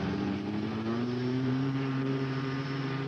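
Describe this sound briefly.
Radio-controlled model airplane's engine running up for takeoff.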